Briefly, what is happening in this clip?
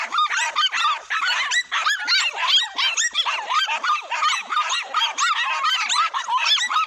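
A pack of dogs barking and yapping at a cornered lizard without pause, many shrill, overlapping yelps in a continuous frantic clamour.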